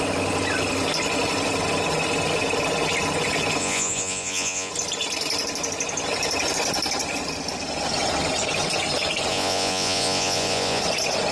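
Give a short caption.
Pillar drill's boring bit cutting into a galvanised steel scaffold pole, the cutter squealing against the metal over the hum of the drill.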